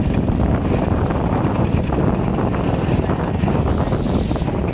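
Wind buffeting the microphone over the running engine of a moving motorbike, a steady loud rumble.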